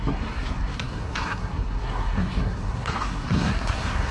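Canoe paddles dipping and splashing in the water in strokes about every second and a half, over a steady low rumble of wind on the microphone.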